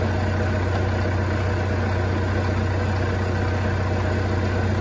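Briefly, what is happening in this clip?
Farm yard loader's engine idling steadily.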